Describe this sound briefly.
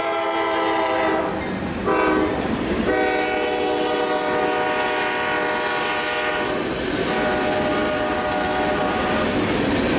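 GE Dash-9 freight locomotive horn sounding a series of long blasts for the grade crossing.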